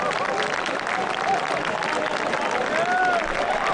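Golf gallery applauding steadily, dense clapping from a large crowd, with a few voices calling out over it.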